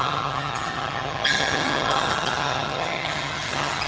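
Badminton play in a large indoor hall: rackets striking the shuttlecock and court shoes squeaking, the loudest a sharp smack with a brief squeal about one and a half seconds in. Voices carry in the background.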